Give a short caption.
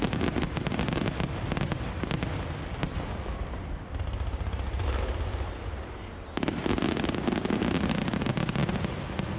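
A rapid-fire barrage of aerial firework shells bursting in quick succession, with booms and crackle running into one another without a break.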